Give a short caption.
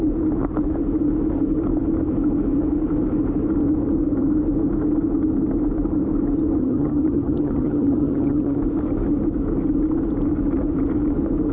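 Wind rushing over the microphone of a camera riding on a moving bicycle, with road rumble from the tyres underneath: a loud, steady noise that runs without a break.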